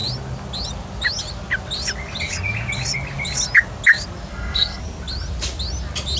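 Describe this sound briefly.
Yellow-vented bulbul nestlings begging at the nest.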